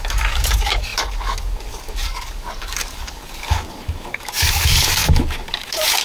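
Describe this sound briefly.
Thin bamboo strips rustling, creaking and clicking as they are bent, pulled through and wrapped around a woven bamboo basket rim, in many small irregular clicks. A low rumble comes and goes underneath.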